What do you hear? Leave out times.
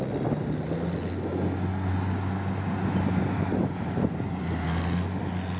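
Mahindra 555 DI tractor's diesel engine labouring as it hauls a loaded trolley through mud, its pitch rising and falling as it revs.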